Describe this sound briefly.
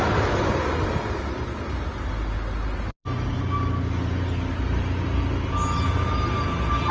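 Diesel trucks passing on a road.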